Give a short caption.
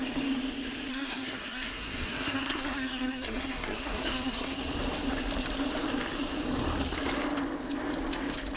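Mountain bike rolling fast down a dirt singletrack strewn with dry leaves.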